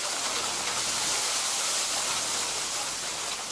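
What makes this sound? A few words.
fish pouring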